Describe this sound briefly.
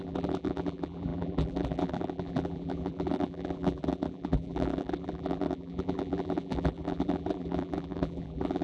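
Aerial firework shells bursting in a dense, continuous barrage.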